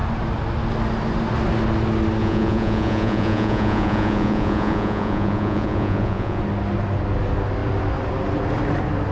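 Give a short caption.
Wind buffeting the microphone of a bike-mounted camera while riding along a city street, with road traffic.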